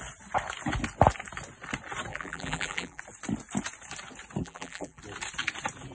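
Irregular scratching, scraping and knocking, the sharpest knock about a second in: a leopard's claws gripping and scraping tree bark as it hauls a carcass up the trunk.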